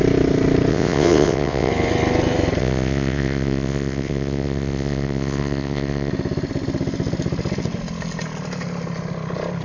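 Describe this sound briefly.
Small mini motorcycle engine running under way, its note rising and falling repeatedly as the throttle opens and closes.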